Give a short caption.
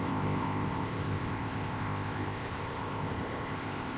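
Stationary passenger train idling at the platform: a steady engine hum with a low drone, heard from inside the carriage.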